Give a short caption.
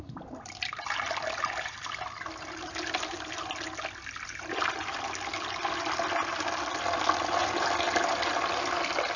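A knock as a cast iron Dutch oven is set down in a plastic tub.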